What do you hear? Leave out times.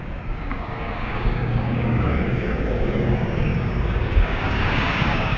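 Engine noise of something large passing.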